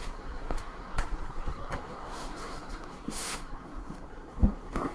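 Cardboard trading-card hobby box being handled: scattered knocks and taps as it is turned and its lid moved, with a brief scraping rustle about three and a half seconds in.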